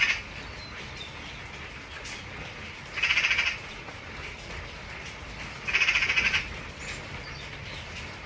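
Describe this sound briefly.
Steady rain with birds over it.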